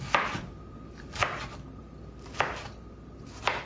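Chef's knife chopping peppers on a plastic cutting board: four chops, about one a second, each a sharp knock of the blade on the board.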